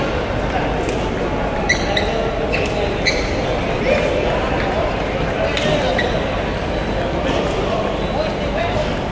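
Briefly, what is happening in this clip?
Table tennis hall ambience.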